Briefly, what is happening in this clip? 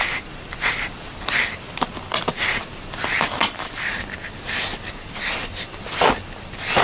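Rubber grooming brush stroking through a cat's fur.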